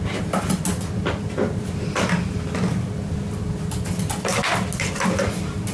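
Scattered light clicks and taps of a parrot's feet and beak on a kitchen bench and a plastic bottle, with one sharper knock about two-thirds of the way through, over a steady low hum.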